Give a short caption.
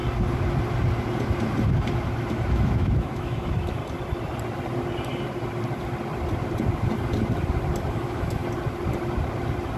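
A few light clicks and small squeaks as a screwdriver works screws in the plastic frame of a photocopier fuser unit, over a steady mechanical background hum.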